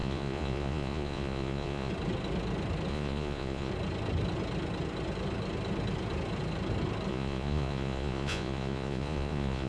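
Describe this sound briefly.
Kashima Rinkai Railway 6000 series diesel railcar under way, heard from inside the passenger cabin: a steady engine drone with running noise from the wheels on the rails.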